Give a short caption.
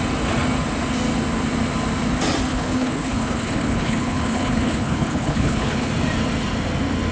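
Volvo EC250DL excavator's diesel engine running steadily under load as the hydraulics work the boom and bucket through the soil.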